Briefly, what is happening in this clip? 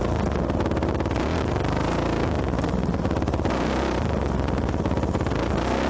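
2007 Yamaha YZ450F dirt bike's single-cylinder four-stroke engine running under load, recorded from on the bike, the revs rising and falling with the throttle.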